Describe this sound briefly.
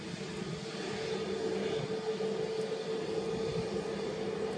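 Airbus A320neo's Pratt & Whitney PW1100G geared turbofans running at taxi power: a steady whine over a low rumble.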